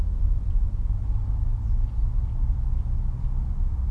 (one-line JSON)
{"title": "Šturmovci, Slovenia - bird's solo", "date": "2012-11-15 14:47:00", "description": "bird is singing on top of aspen tree and suddenly stops", "latitude": "46.38", "longitude": "15.93", "altitude": "213", "timezone": "Europe/Ljubljana"}